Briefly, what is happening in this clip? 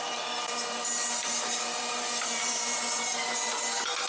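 Pneumatic brad nailer firing single nails into hardwood cabinet panels.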